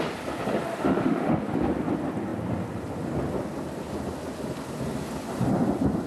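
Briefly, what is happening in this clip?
Thunderstorm.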